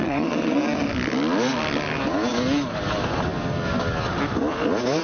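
Yamaha YZ250 two-stroke dirt bike engine revving hard under riding load, its pitch climbing and dropping over and over as the throttle is worked through the gears.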